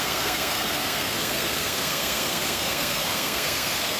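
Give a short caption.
River water rushing down a small rocky waterfall, a steady, unbroken rushing noise.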